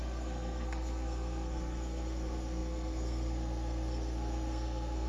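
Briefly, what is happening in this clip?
Steady electrical hum made of a few steady tones.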